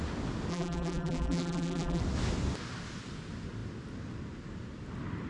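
Wind buffeting the microphone over ocean surf breaking on a beach. About three seconds in the sound drops abruptly to quieter surf with less wind.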